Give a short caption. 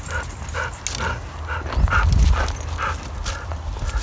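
Young Kangal dogs wrestling and scuffling on grass.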